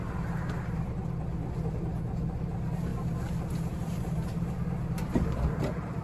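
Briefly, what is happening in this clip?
Scania L94UB bus's Scania DC9 diesel engine running steadily, heard from inside the passenger cabin.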